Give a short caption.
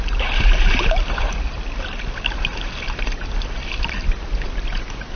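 Pond water lapping and trickling against a plastic kayak hull just beside the microphone: a steady wash with small irregular ticks and a low rumble.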